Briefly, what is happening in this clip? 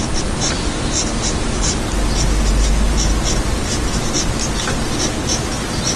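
Pencil scratching on paper in many short, quick sketching strokes, faint.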